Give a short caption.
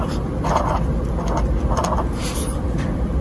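Felt-tip marker strokes on paper.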